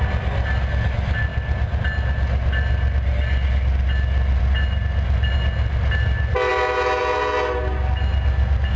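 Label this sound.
train horn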